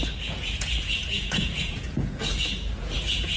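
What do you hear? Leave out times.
Small birds chirping in repeated bursts of high, rapid chirps, with scattered sharp clicks.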